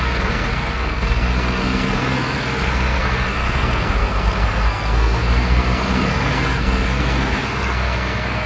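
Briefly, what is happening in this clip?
A truck engine running with a steady, uneven low rumble.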